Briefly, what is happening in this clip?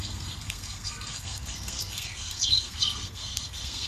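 Mixed aviary finches chirping: many short high calls and a few gliding notes, scattered irregularly, over a steady low rumble.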